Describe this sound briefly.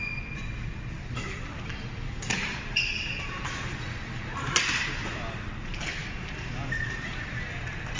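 Badminton rackets striking a shuttlecock in a doubles rally.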